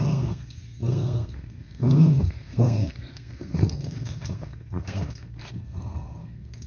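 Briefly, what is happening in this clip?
Small dog growling in play during a tug-of-war with a plush toy.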